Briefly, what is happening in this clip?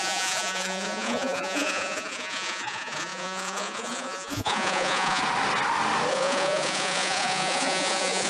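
Cars drifting: an engine revving up and down again and again over a dense wash of tyre squeal and skidding.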